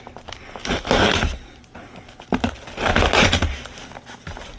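Packing tape on a cardboard shipping box being slit with the file of a pair of nail clippers and torn open: two rough tearing rips, about a second in and again about three seconds in, with small scratches and clicks between.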